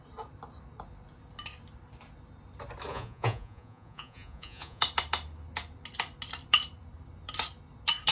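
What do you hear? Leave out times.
Cutlery clinking and scraping against a ceramic plate while mashed avocado is dolloped and spread onto toast.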